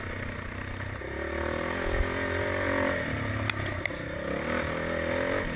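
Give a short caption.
Dirt bike engine running with the throttle rising and falling as the bike is ridden over rough ground, heard from the rider's helmet.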